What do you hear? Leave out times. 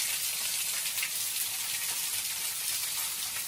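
Heavy rain pouring down, with water streaming off a roof edge, a steady hiss of falling water.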